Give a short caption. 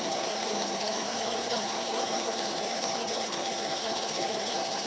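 Film projector running, the steady rapid clatter of its mechanism with a constant hum and hiss.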